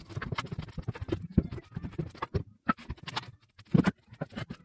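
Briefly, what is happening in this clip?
Steel pry bar levering nailed boards off a wooden pallet to free a 2x4: a run of irregular sharp knocks and cracks of metal on wood.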